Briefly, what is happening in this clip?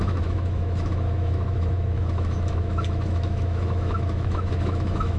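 Vehicle engine running at a low, steady speed, a constant low drone. Scattered light clicks and knocks come from the vehicle rolling over a rough, rocky dirt track.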